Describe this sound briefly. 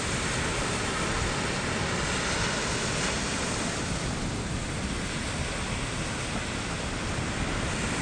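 Sea surf breaking and washing onto a sandy beach, a steady loud rushing noise, with wind rumbling on the microphone.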